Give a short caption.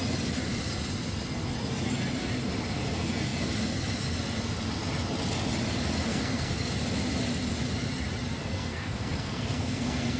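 State Railway of Thailand passenger coaches rolling past along the platform: a steady rumble of wheels on rail.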